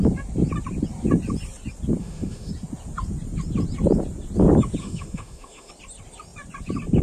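Young Aseel chickens giving many quick, high peeping calls and clucks, over irregular low thumps and rumbling.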